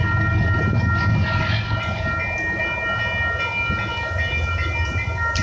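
Railroad grade-crossing warning bell ringing steadily over the low rumble of a passing freight train. The bell stops just before the end as the crossing gates begin to rise.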